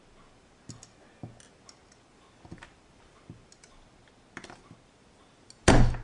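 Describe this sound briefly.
Small plastic LEGO pieces handled with metal tweezers on a tabletop: a run of light clicks and taps, with four louder knocks spread through where pieces are pressed home against the table.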